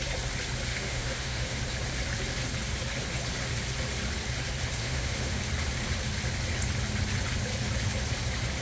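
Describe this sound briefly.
Small garden pond waterfall splashing steadily into a koi pond.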